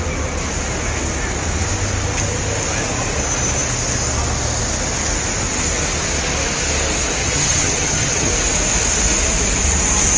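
Steady street traffic noise: a low engine rumble under a hiss that grows louder near the end.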